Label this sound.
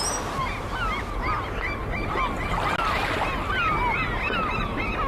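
bird flock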